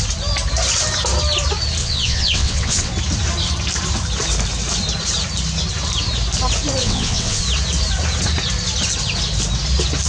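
Chickens peeping: many short, high calls sliding downward in pitch, several a second, over a low steady hum.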